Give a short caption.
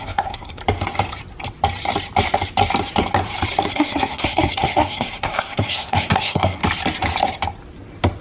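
Metal spoon stirring a liquid mixture in a bowl, scraping and clinking against the sides in quick strokes.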